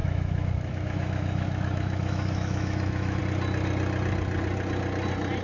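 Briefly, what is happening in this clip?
Small crawler bulldozer's diesel engine running steadily at a low, even pitch.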